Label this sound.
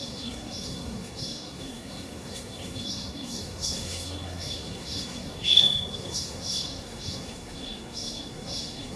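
bird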